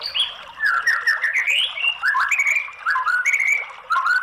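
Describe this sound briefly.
White-rumped shama singing.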